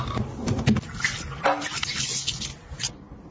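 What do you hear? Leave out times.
Bathroom cleaning and handling sounds: a string of light knocks and clicks as bottles and items are picked up and set down around a ceramic sink.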